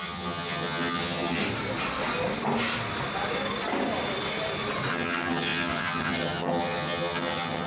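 Roll forming machine running, a steel strip feeding through its stands of forming rolls: a steady high-pitched squeal over a mechanical clatter, with sharp metallic knocks every second or two.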